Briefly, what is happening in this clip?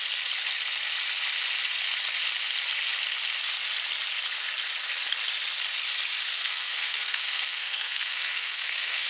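Whole fish sizzling in very hot oil in a pot: a steady, even frying hiss.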